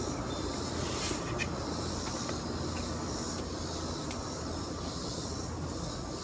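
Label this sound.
insects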